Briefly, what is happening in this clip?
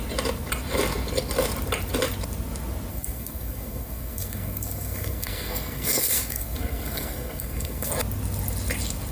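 Close-miked eating of breaded fried chicken, a sandwich and sauce-dipped tenders: crunchy bites and wet chewing, with several louder bites.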